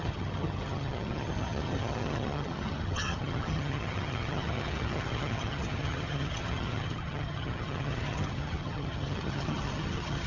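Heavy tropical downpour falling on a car's roof and windshield, heard from inside the cabin as a steady wash of noise over a low rumble. A single sharp knock stands out about three seconds in.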